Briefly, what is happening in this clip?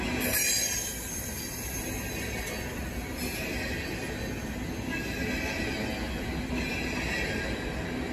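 Empty covered hopper cars of a freight grain train rolling past close by, a steady rumble of wheels on rail.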